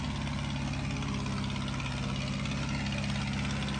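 Diesel tractor engines running steadily while a red tractor, chained to a blue tractor, pulls against it.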